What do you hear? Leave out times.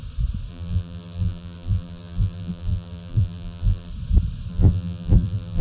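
A person's heartbeat, fast and regular, over a low steady hum.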